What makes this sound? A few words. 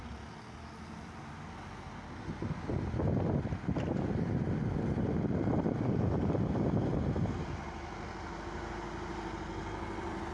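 wheel loader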